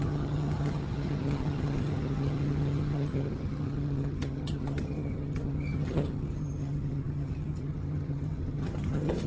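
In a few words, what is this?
bus engine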